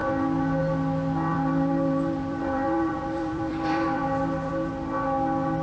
Berlin Bürknerstr., backyard window - distant sunday churchbells
07.12.2008 10:50, sunday church bells, winter morning
Berlin, Germany